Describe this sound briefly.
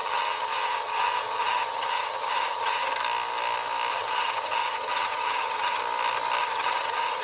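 Small bench belt sander running steadily while the steel jaws of lineman's pliers are ground against its belt, taking down weld added to repair blown-out cutting edges. The grinding hiss swells and fades as the pliers are pressed on and eased off.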